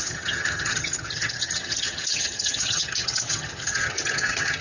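Tap water running and splashing over an aloe vera leaf and hands as the leaf is rinsed of soil, with an uneven spattering that changes as the leaf is turned under the stream. The flow stops right at the end.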